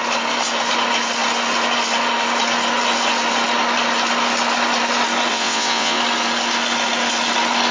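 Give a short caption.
ORPAT mixer grinder's electric motor running at speed, its steel jar grinding with a loud, steady whir.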